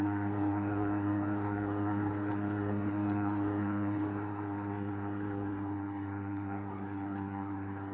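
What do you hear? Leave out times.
BMW M2's turbocharged inline-six engine and exhaust accelerating through the gears.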